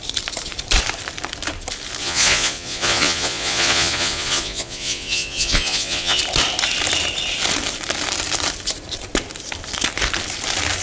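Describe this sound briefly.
Hands crushing and crumbling thick blocks of reformed gym chalk over loose chalk powder: a steady dusty crunching, broken by frequent sharp snaps as chunks crack apart.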